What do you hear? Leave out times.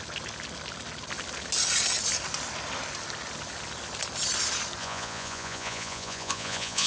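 Chicken and tomato masala sizzling in a steel karahi wok as a metal spatula stirs and scrapes through it, with ginger-garlic paste just added to the hot oil.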